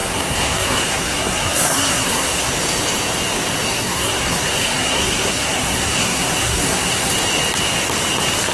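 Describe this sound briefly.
Wind rumbling and hissing on the microphone.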